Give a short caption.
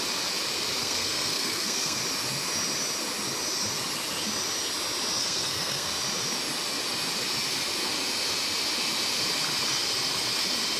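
Steady rushing of a small creek's flowing water.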